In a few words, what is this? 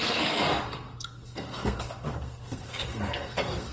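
panel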